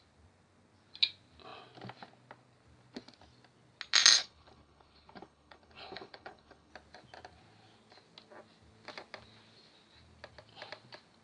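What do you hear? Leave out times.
Metal spanner clinking and clicking against the oil drain plug of a vacuum pump as the plug is tightened after an oil drain, in uneven clusters of sharp metallic clinks.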